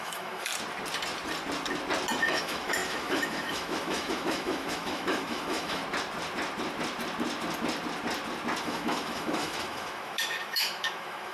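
A dog eating, with small wet chewing clicks throughout, and two sharp clinks of a metal fork against a plate near the end.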